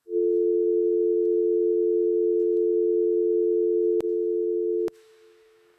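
Landline telephone dial tone: a steady two-note hum that comes on suddenly, meaning the line is open and ready to dial. About four and a half seconds in there are two clicks, and after the second the tone carries on much fainter.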